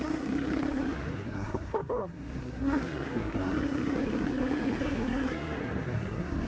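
Single-cylinder four-stroke engine of a KTM 500 EXC with an FMF exhaust, dB killer removed, running hard in sixth gear at road speed as the bike rides into a road tunnel. The exhaust note holds a steady pitch, with a brief dip about two and a half seconds in.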